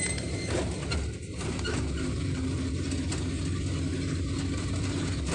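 Vehicle engine running steadily with road noise, heard from inside the passenger cab of a moving vehicle: a continuous low hum.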